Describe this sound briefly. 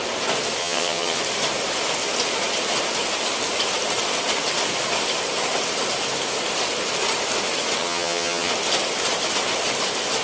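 Steady rain falling on tiled roofs and the ground, with many sharp drop impacts close by.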